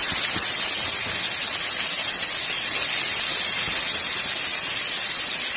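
Carrot sticks, onion and garlic sizzling in hot oil in a frying pan: a steady hiss.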